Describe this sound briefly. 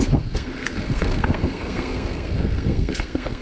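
Marin Mount Vision 8 mountain bike riding down a dirt singletrack: tyre and ride noise with wind rumbling on the handlebar-mounted microphone, and frequent short clicks and rattles from the bike over bumps.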